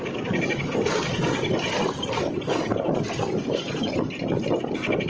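Steady engine and road noise of a moving vehicle, heard from inside it.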